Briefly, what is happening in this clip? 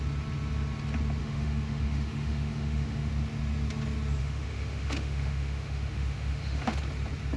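Diesel engines of a dump truck and a small bulldozer running steadily as the truck raises its bed to tip its load of soil.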